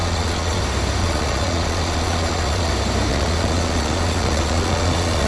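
CFR 060-DA (Class 60) diesel-electric locomotive's Sulzer V12 diesel engine running steadily at low power as the locomotive creeps forward, a deep, even rumble that grows slightly louder as it nears.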